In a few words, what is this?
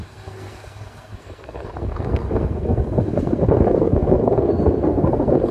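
wind noise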